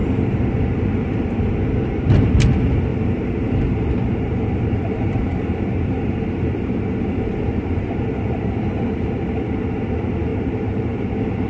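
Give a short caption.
Inside a car's cabin: steady low road and engine rumble while driving, easing off a little as the car slows to a stop and sits at a traffic light.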